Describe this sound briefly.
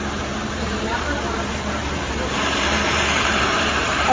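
Jeweler's gas torch flame running with a steady hiss while it heats a gold button on a charcoal block.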